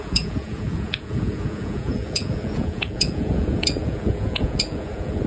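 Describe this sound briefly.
Steady low fan noise in a room.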